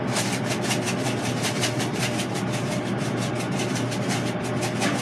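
Dried crushed pepper flakes rattling in a plastic bag as it is shaken quickly and repeatedly, sprinkling them over a pizza. The shakes come in a fast, steady rhythm of short scratchy rattles, starting a moment in.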